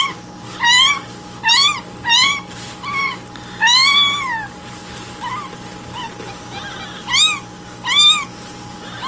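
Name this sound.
kitten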